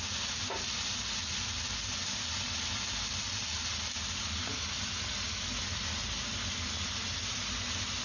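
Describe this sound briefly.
Chicken, chicken hearts and cabbage frying in an oiled skillet: a steady sizzle over a low hum.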